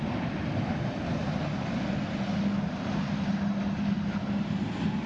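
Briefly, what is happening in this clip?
A Boeing 737 airliner's jet engines running as it flies low on final approach and comes in to land, a steady roar.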